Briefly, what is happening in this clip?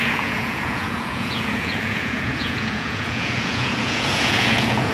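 A bus engine approaching and growing louder.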